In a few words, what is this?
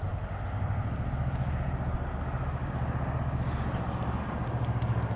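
motorboat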